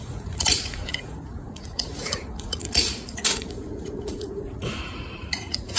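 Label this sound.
ferro rod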